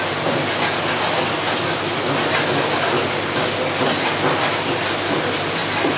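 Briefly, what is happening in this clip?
Electric cotton candy machine running steadily, its heated spinning head throwing out sugar floss as it is wound onto a stick: a constant mechanical hum with an even noise over it.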